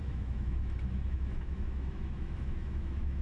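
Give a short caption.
Scania OmniCity city bus under way: a loud, steady low engine and road rumble that rises and falls a little.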